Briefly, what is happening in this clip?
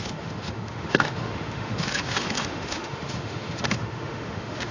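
Small wood fire of dry grass and twigs burning in a stone fireplace, crackling over a steady hiss.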